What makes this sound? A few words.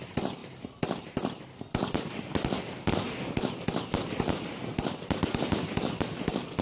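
fireworks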